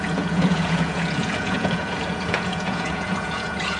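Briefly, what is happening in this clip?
Steady rushing noise, like running water, with a low steady hum and a few faint clicks.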